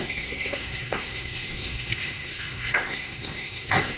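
Chopped garlic sizzling in hot oil with browned pork in a stainless pan, a steady hiss broken by a spoon knocking against the pan about four times as it is stirred.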